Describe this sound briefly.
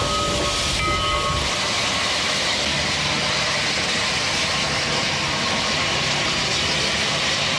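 Steam locomotive hissing steam as it moves slowly.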